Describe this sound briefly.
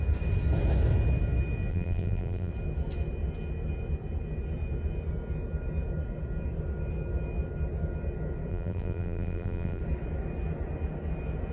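Distant CN diesel freight locomotive running steadily, a low rumble with a steady hum.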